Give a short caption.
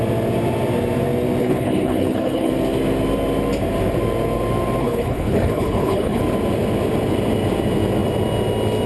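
BMW M3 GT4's V8 race engine heard from inside the cockpit, accelerating in several rising sweeps through the gears.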